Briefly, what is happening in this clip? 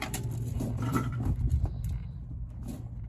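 Hand tools clicking, clinking and knocking against the metal of a utility vehicle's CVT drive clutch, in irregular bursts with a few sharper knocks, over a steady low hum.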